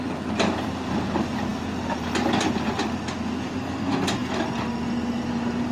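Hyundai crawler excavator's diesel engine running steadily as its bucket digs into rocky soil, with several sharp knocks and clatters of stones against the bucket.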